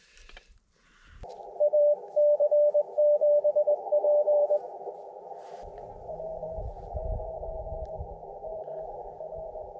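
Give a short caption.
Morse code (CW) from an amateur radio transceiver: keyed on-off tones over a steady band of receiver hiss, with louder spells of keying alternating with fainter ones as contacts are exchanged. Bouts of low rumble underneath.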